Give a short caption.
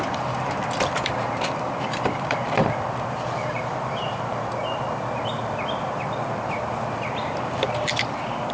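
Scattered sharp clicks and knocks from handling a tape measure and fiberglass mast tubes on a table.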